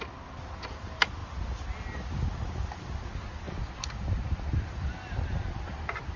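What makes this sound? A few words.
handles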